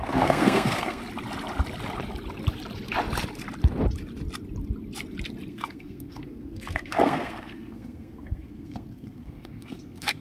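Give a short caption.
Water splashing in several bursts as a hooked rohu thrashes at the surface on the line, with lapping and sloshing in between.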